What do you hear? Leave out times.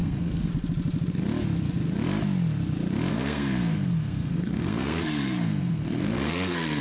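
1988 Honda VTZ250's V-twin engine running through an aftermarket slip-on muffler, blipped repeatedly from idle in short revs.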